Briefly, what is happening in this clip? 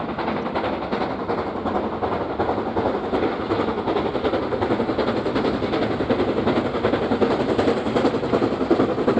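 WD Austerity 2-8-0 steam locomotive No. 90733 with its train running past close by. The noise builds to its loudest as the engine passes.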